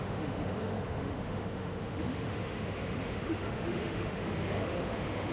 Rue Lucien Sampaix, Paris, France - AMB PARIS PLACE QUAI DE VALMY MS SCHOEPS MATRICED
This is a recording of the Quai de Valmy near to the Canal St Martin in Paris. I used Schoeps MS microphones (CMC5 - MK4 - MK8) and a Sound Devices Mixpre6.